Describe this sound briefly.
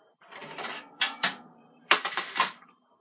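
Kitchen handling noises: four short runs of clattering knocks and scrapes from dishes and cookware being moved about.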